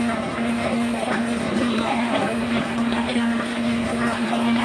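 Aquarium water trickling and splashing steadily, over a steady low hum.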